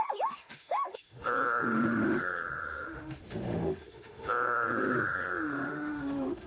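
Animal calls: a quick run of short falling chirps, then a long, loud, drawn-out call repeated three times, with a rough lowing quality.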